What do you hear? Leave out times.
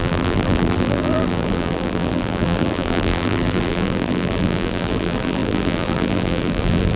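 Surf breaking and washing against a rocky shore, a steady rushing noise, with wind buffeting the microphone.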